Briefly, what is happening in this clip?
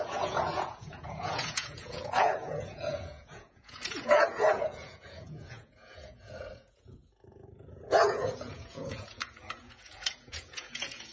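English bulldogs barking in a series of loud bursts, reacting to coat hangers.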